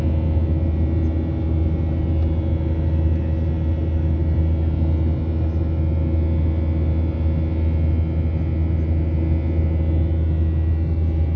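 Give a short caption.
Airliner cabin noise in flight: the steady low drone of the jet engines and airflow.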